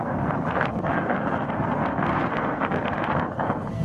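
Wind buffeting the microphone: a steady, loud rushing noise with irregular gusty surges.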